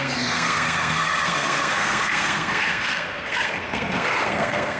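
Water poured from a plastic bottle into a glass of cement-sand mortar, then the wet mix stirred in the glass, with a few sharp clinks of the stirrer against the glass.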